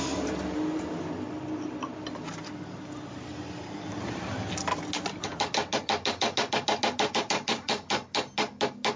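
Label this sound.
electric drill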